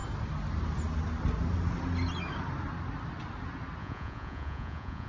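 Steady low rumble of road traffic that swells about one to two seconds in, with a few faint high chirps over it.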